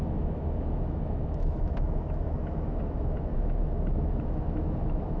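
Mazda2's 1.5-litre four-cylinder turbodiesel and its road noise while driving: a steady low rumble.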